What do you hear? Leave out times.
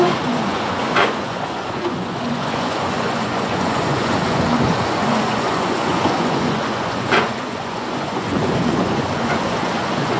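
Fast channel water rushing and splashing steadily against the hull of a 1/6-scale model barge, with a few sharp knocks scattered through.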